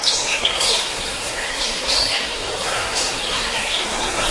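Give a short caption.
Creek water running, with many songbirds chirping over it for most of the stretch.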